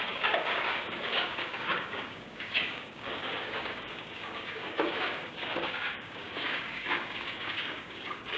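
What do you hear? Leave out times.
Inflated latex 160 modelling balloon squeaking and rubbing in irregular bursts as it is knotted and twisted by hand into bubbles.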